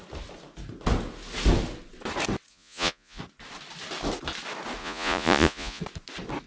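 Cardboard box set down with heavy thumps on a wooden floor and its flaps knocked open, then a stretch of crackling, rustling plastic wrapping as the trainer inside is pulled out.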